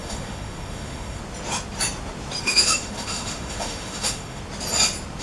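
Several light metallic clinks and taps, as of small tools or parts being picked up and set down, the loudest about two and a half and four and a half seconds in, over a faint steady hum.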